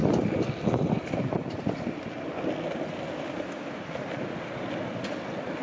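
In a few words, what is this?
skateboard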